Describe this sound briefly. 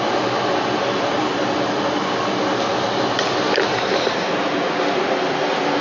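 Room air conditioner running with a steady hiss and faint hum.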